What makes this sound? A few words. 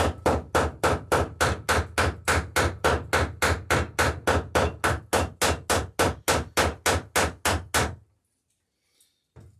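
hammer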